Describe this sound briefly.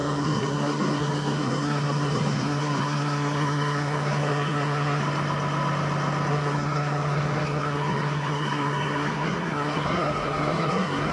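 Peterbilt semi truck's diesel engine idling steadily, an even low drone with no revving.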